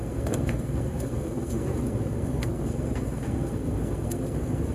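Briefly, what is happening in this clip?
Irregular light clicks of a small hand tool handling tiny watch pins and parts, about ten scattered through, over a steady low hum.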